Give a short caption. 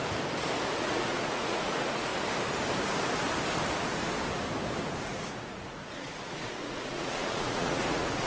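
Sea surf breaking and washing against a rock breakwater: a continuous rushing wash that swells and eases as each wave breaks.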